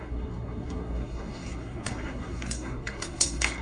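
Screw cap of a glass bottle being twisted and worked open by hand: a few faint sharp clicks and ticks in the second half, over a low steady hum.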